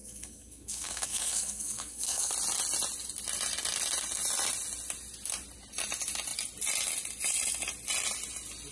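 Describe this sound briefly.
Hot olive oil poured from a saucepan over raw tuna sashimi and green onions, sizzling and crackling as it hits.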